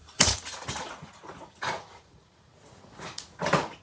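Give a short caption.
Sony TCM-20DV cassette recorder's plastic case being smashed with repeated blows.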